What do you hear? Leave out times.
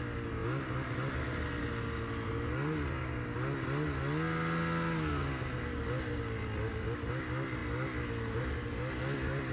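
Snowmobile engine running under load up a hill, its pitch rising and falling as the throttle is worked.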